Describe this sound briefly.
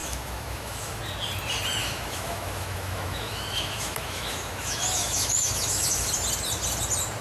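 Small birds chirping and calling on and off.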